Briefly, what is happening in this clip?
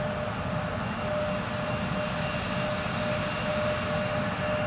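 Jet airliner engines running with a steady whine, growing gradually louder; the aircraft is a Fuji Dream Airlines Embraer regional jet with turbofan engines, before its departure.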